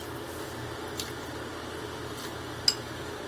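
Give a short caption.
A metal spoon clinking against a dish a few times.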